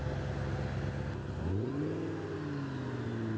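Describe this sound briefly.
Shelby GT500's supercharged 5.4-litre V8 starting up after sitting unused for a while.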